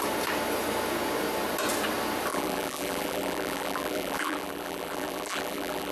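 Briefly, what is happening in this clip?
Scattered small clicks and taps of hands handling a laptop's LCD panel and its metal mounting bracket.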